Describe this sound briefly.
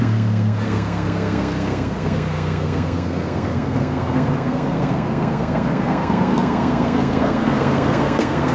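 Footsteps of many runners on an asphalt road as a pack of half-marathon runners passes.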